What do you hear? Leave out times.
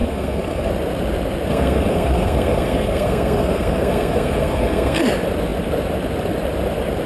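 Steady rush of a small creek where water spills over a rock into a pool.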